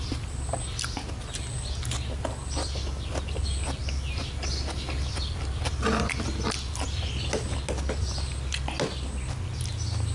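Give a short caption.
Eating and mixing sounds: a metal spoon clinks and scrapes through a saucy duck-egg salad, with lettuce leaves crunching and scattered chewing. A steady low hum runs underneath.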